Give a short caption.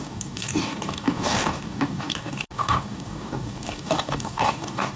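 Close-miked crunching and chewing of a gritty, clay- or sand-like mouthful.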